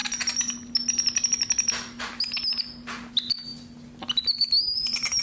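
Capuchin monkey giving a series of high-pitched trilling squeaks, some held for about a second as a thin whistle-like tone, others short.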